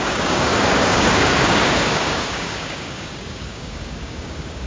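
Ocean surf breaking and washing up a sandy beach. It grows louder about a second in as a wave comes in, then eases off as the wash recedes.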